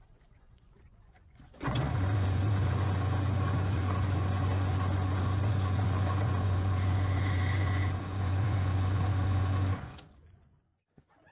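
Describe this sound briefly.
Metal lathe running with a steady motor hum while it turns a steel workpiece in a four-jaw chuck.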